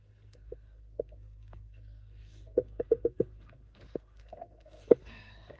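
Hand pruning loppers snipping through small tree branches: a quick run of four or five sharp snips about three seconds in and one loud snip about five seconds in, followed by a short rustle of twigs and leaves.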